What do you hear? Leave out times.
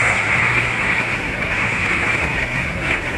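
Kart running on track, heard from an onboard camera as a muffled, steady engine and wind noise.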